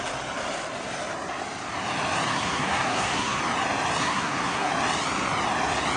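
Plumber's torch flame running with a steady rushing hiss as it chars a cedar board's surface for shou sugi ban. The hiss grows louder about one and a half seconds in, and its tone then wavers up and down.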